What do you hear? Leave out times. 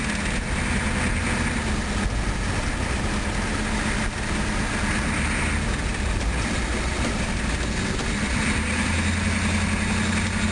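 Car engine and road noise heard from inside the cabin at low road speed: a steady engine drone whose pitch shifts up and down a few times.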